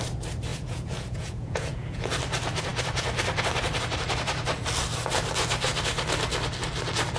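Shaving brush swishing and scratching lather over the face and neck in rapid back-and-forth strokes, working added water into the shave soap lather; the strokes grow faster and denser about two and a half seconds in.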